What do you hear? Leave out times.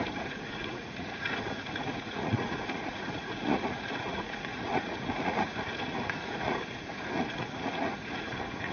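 Bicycle rolling downhill on a rough dirt track: steady rolling noise with many small irregular rattles and knocks from the bike.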